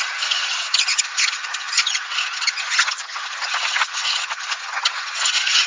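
Hand hacksaw sawing back and forth through the stranded steel cable of a coiled bike lock, a run of scratchy, rasping strokes of metal on metal.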